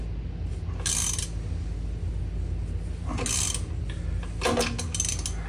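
Hand tools working on metal while mounting bolts are tightened: two short metallic rasps a couple of seconds apart, then a quick run of clicks and one sharp metal clank near the end, over a steady low hum.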